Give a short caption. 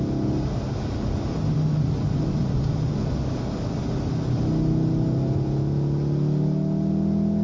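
2014 VW Golf VII R's 2.0-litre turbocharged four-cylinder engine heard from inside the cabin, accelerating hard with its pitch climbing and dropping sharply at each upshift.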